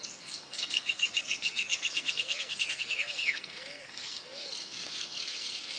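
Small birds chirping: a fast, chattering run of high chirps for about three seconds, then looser high twittering. A few soft low notes repeat about every two-thirds of a second underneath.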